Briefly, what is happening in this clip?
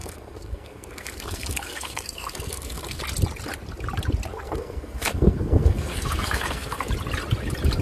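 Wet laundry being pushed around by hand in the perforated spin drum of a portable washing machine, with water trickling and dripping off the rinsed clothes in uneven swells.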